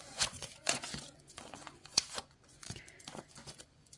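Paper masks being peeled off cardstock and handled: a series of quick paper rustles and crinkles.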